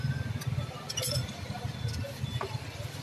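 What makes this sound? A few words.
hand tool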